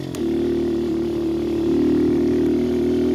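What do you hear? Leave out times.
Viper 150cc dirt bike engine running under way.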